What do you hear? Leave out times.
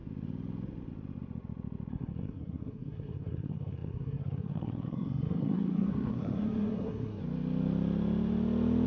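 Aprilia Tuono 660's parallel-twin engine pulling hard up through the gears: the note climbs, drops at an upshift, and climbs again.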